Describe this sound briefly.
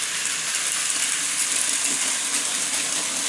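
Plarail Advance toy trains and N gauge model trains running: a steady whirring and rattling of small motors and wheels on plastic and metal track.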